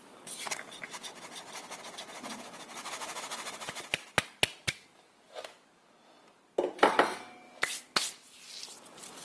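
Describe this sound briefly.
Flour and baking powder sifted through a stainless steel sieve into a glass bowl, a soft shaking hiss broken by a quick run of sharp taps on the sieve.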